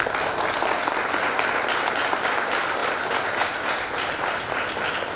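Audience applauding: dense clapping that starts at once and begins to fade near the end.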